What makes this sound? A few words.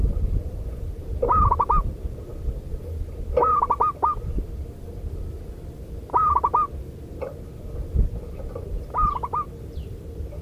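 zebra dove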